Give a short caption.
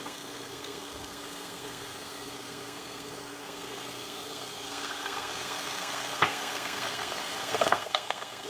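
Stir-fry of rice cakes and bok choy sizzling in a pan, with a wooden spoon stirring and knocking against it now and then.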